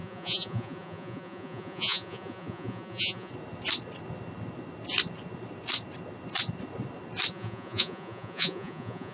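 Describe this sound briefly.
Scissors snipping, one cut after another at an irregular pace, trimming the craft.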